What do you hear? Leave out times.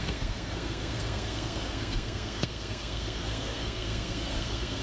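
Car engine and road noise.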